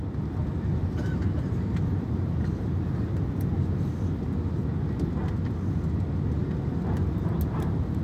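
Steady low rumble of jet engines and rushing air inside an airliner cabin during the descent to land.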